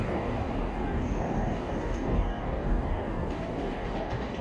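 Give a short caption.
Toei 5500 series electric train slowing into a station, heard inside the car.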